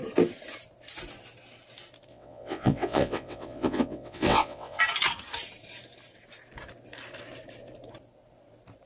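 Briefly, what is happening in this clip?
Scissors snipping and plastic piping bags being handled with slime.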